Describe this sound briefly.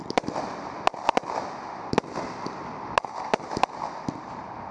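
Aerial fireworks going off in quick succession: a dense run of sharp bangs and pops over a continuous crackle and hiss.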